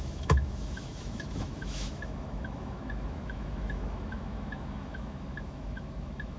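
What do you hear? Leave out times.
Low, steady car engine and traffic rumble heard from inside a car's cabin in slow city traffic.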